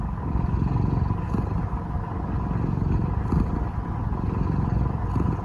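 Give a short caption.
Cat purring softly, a low rumble that swells and eases with its breathing.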